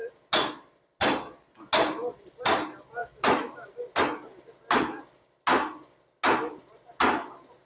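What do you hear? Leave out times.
Steel king pin being hammered down through a Ford Cargo 1721 front axle's steering knuckle with a drift.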